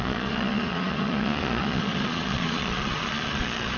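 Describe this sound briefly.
Electric heat gun running steadily, its fan blowing hot air to warm the seat vinyl so it can be stretched.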